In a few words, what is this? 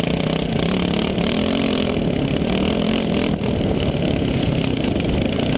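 motorcycle engine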